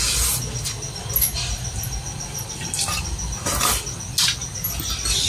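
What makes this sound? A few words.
chicken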